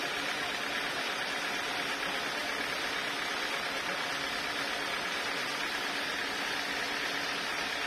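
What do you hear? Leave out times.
Band sawmill running steadily, its motor and blade making an even mechanical hum.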